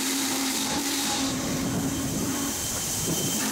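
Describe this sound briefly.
Norfolk and Western 611's Hancock long-bell three-chime steam whistle sounding a chord in four blasts, long, long, short, long: the grade crossing signal. A steady loud hiss of the approaching locomotive runs under it.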